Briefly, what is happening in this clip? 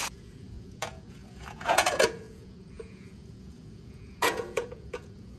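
Water from a garden hose pouring into a stainless-steel wood-burning samovar.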